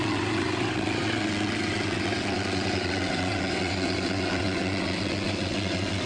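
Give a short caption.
Modified Land Rover off-roader's engine revving under load as it churns through deep mud.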